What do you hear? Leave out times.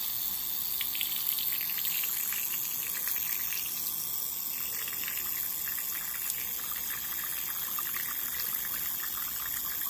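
Vegetable oil spray can held down, spraying a long steady hiss of oil into a tablespoon.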